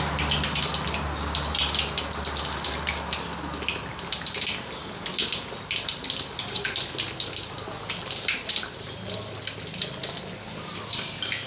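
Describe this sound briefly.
Bread slices topped with minced pork deep-frying in hot oil in a steel wok: the oil sizzles with dense, continuous crackles and pops.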